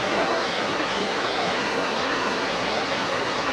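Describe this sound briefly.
Steady rush of a tall cascading waterfall.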